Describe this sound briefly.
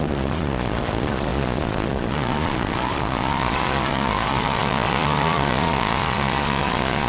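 A 1000+ hp all-wheel-drive Trophy Truck's engine, heard from inside the cockpit at racing speed off-road. It runs loud and steady, with the revs rising and falling, over a constant rush of wind and rattle from the chassis.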